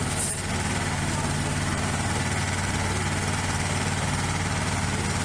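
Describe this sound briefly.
Fire truck engine running steadily to drive the hose pump, with a hiss of water spray and steam from the hosed-down waste bin.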